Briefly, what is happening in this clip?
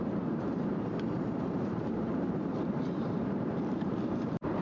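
Jet airliner cabin noise in cruise flight: a loud, steady, deep rushing roar that does not change.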